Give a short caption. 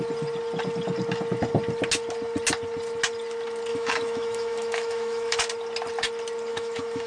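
Clamps being fitted and tightened on a glued-up guitar neck blank: scattered clicks and knocks of clamp parts against wood, over a steady hum.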